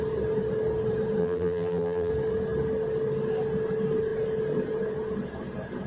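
Cabin noise of a Volgabus 5270G2 city bus under way, powered by a Yuchai YC6L280N compressed-natural-gas engine: a low drivetrain and road rumble with a steady whine that fades out near the end.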